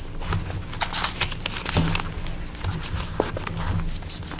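Paper rustling as document pages are turned and shuffled, a run of short rustles with a few small clicks.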